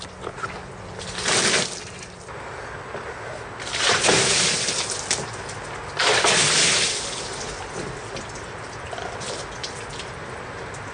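Buckets of ice water thrown over an outdoor intercom unit on a table, splashing down in three loud dousings about one and a half, four and six seconds in, the middle one the loudest.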